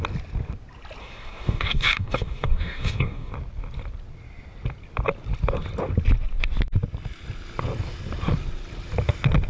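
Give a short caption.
Irregular knocks and water splashing close to the microphone.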